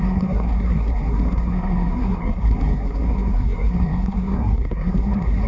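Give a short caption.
Loud, steady wind rumble over a handlebar-mounted action camera's microphone on a road bike moving at race speed, with road vibration underneath.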